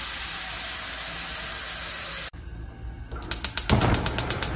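Water running steadily into a pot. After a cut, a gas stove's igniter clicks rapidly, about ten clicks a second for under two seconds, and the burner then catches with a soft steady hiss.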